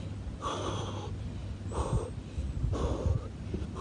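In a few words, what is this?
breathing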